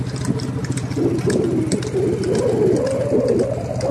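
A vehicle engine runs steadily under the scene. From about a second in, a loud wavering, pitched call or hum bends up and down and becomes the loudest sound.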